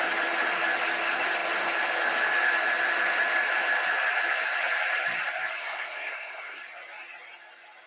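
Handheld craft heat tool (embossing heat gun) blowing hot air steadily with a fan whine as it dries freshly applied chalk paste; it dies away about four and a half to six and a half seconds in.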